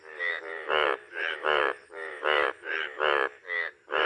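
Indian bullfrog calling with its vocal sacs puffed out: a steady run of short, buzzy croaks, about two or three a second.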